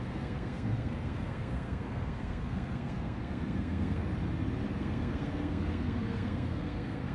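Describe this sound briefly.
Steady low rumble of city street ambience with distant traffic.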